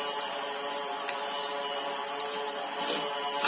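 Stihl chainsaw idling steadily, with a brief louder burst about three and a half seconds in.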